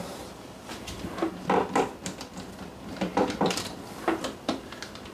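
A screwdriver and small metal parts clicking and clinking inside the open metal casing of a Gaggia Classic Evo Pro espresso machine: a few sharp, irregular clicks, the loudest a little over one and a half seconds in.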